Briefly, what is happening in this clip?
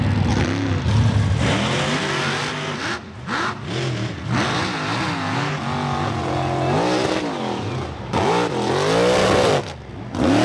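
Mega truck engine revving hard, its pitch rising and falling again and again as the throttle is worked, with a few brief sudden drops when the driver lets off.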